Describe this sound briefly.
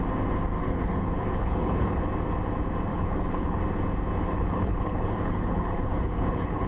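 Schweizer 300CB helicopter in flight, heard from inside its door-off cabin: the four-cylinder Lycoming piston engine and rotors drone steadily, with several held tones over a rushing noise.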